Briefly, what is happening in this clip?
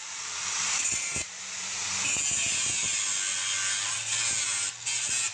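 Bosch GWS 060 angle grinder cutting through a rusty steel angle with its cut-off disc: a steady, high-pitched grinding noise with a few brief dips.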